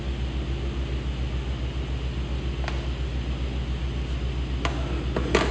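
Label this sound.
machine hum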